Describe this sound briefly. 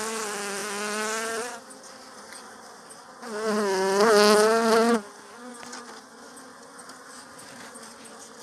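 Honeybees buzzing around an open hive, with bees flying close to the microphone in loud buzzes whose pitch wavers.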